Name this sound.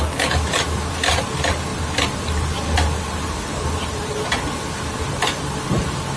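mouse scroll wheel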